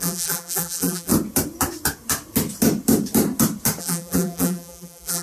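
Claw hammer striking a thin tin sheet band wrapped around the bound end of a coconut coir broom, held on a wooden block. Quick, even taps, about four a second, pause briefly about five seconds in, then a few more follow.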